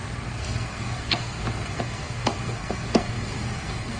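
A screwdriver clicking against metal cam lock bolts as they are tightened into the tabletop: sharp, irregular clicks, about six in four seconds.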